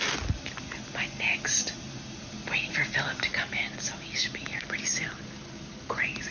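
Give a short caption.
A woman whispering and speaking softly.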